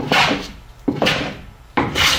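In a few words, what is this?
hand plane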